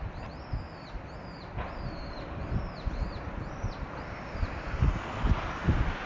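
Wind buffeting the microphone in low rumbles, gustier near the end. Over it a small bird calls a quick series of short, arched chirps, about two a second, stopping a little past the middle.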